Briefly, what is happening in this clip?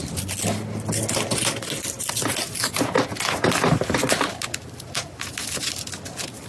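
Paper backing sheet of a heat-transfer image being slowly peeled off a cotton T-shirt, giving faint, irregular crackles and ticks as it lifts from the pressed design.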